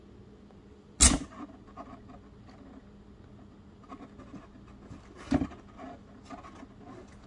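Cardboard box rustling and scratching under a kitten's paws as it climbs into the open box, with two sharp thumps, one about a second in and one about two-thirds of the way through.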